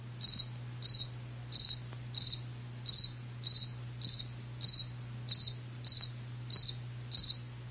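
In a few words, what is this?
cricket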